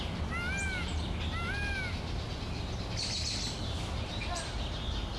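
Peafowl giving a series of short, rising-then-falling, cat-like calls about once a second, then a brief hissing burst about three seconds in, over a steady low rumble.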